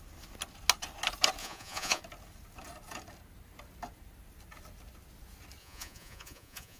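Scattered small clicks and crackles from hands working a cut plastic water bottle into place under a dry tree branch, in a cluster about a half to two seconds in, then sparser.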